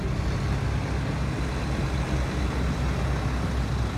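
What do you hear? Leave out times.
Heavy truck engine running steadily.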